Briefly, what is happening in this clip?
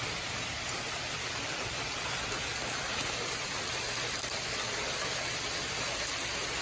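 Steady, even rushing hiss of stormy weather outdoors, with no thunder or other distinct sounds.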